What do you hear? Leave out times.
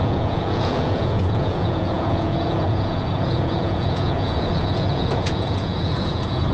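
Steady engine, tyre and wind noise inside a police cruiser running at over 100 mph, keeping an even level throughout.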